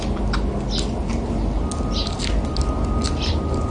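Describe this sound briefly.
Eurasian tree sparrows pecking at seed at a feeder: a string of small, sharp beak clicks, with a few short high chirps.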